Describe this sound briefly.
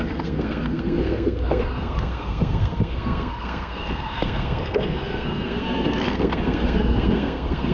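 E-mountain bike riding along a dirt trail: tyres rolling over the ground with a steady rough rumble and wind buffeting the microphone. The bike rattles sharply over bumps now and then, several times.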